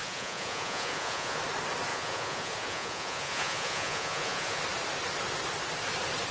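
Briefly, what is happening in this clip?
Sea surf breaking and washing over rocks, with wind.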